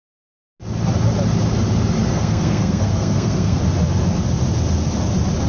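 Light airplane's engine and propeller droning steadily, heard from inside the cockpit with a loud rush of air around the cabin, during a landing in strong, gusty wind. The sound starts suddenly about half a second in, after a silent title card.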